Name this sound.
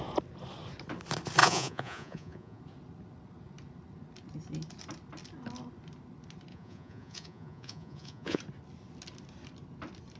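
aluminium foil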